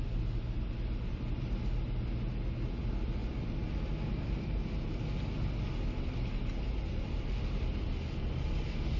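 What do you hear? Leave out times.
A car being driven at a steady pace: a constant low rumble of engine and road noise that holds evenly throughout.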